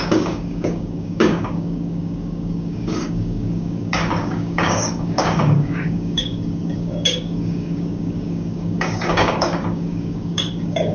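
A metal spoon scraping and clinking against a stainless steel pot and a small glass jar as thick strawberry jam is spooned from pot to jar: irregular knocks and clinks, some ringing briefly, every second or so.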